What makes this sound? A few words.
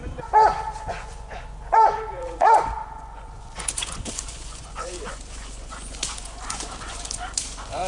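gunshot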